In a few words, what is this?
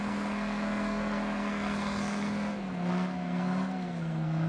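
car engine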